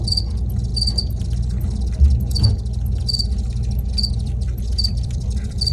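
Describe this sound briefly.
Crickets chirping.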